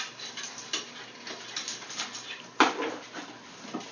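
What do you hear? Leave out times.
Small shaggy dog up on its hind legs, claws scratching and tapping at a wooden shelf unit and the things on it: irregular light clicks and scrapes.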